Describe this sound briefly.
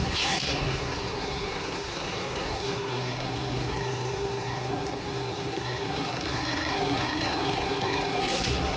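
Light metal clinks and taps of a steel extrusion die being handled.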